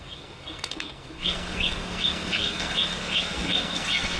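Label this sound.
bird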